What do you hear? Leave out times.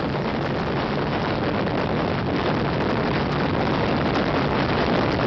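Riding noise from a Moto Guzzi Breva 1100 motorcycle at road speed: steady wind rush over the microphone, with the air-cooled V-twin engine running underneath. It grows steadily louder.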